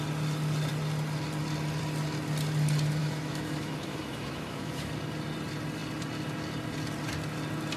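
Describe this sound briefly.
John Deere tractor engine driving a Titan 60-inch flail mower through its PTO shaft while the flails mulch brush. The steady hum swells in stretches as the mower takes on load, with a few sharp cracks from woody stems being struck.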